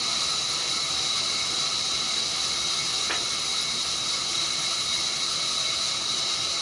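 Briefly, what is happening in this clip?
Belt-driven band saw running steadily, with a high-pitched whine over a constant hiss.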